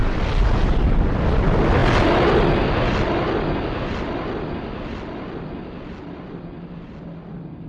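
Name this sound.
rumble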